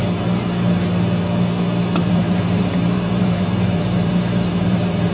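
A steady low electrical-sounding hum with a faint hiss underneath, unchanging throughout.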